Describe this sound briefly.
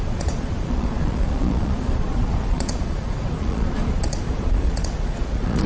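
Several faint computer mouse clicks, some in quick pairs, spread over near-silent room tone.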